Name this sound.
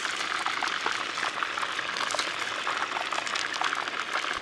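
cooking pot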